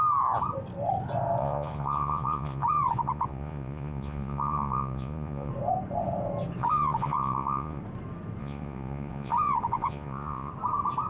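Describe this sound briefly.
Zebra dove (perkutut) cooing.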